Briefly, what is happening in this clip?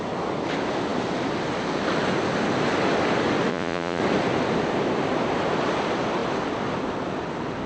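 Ocean surf.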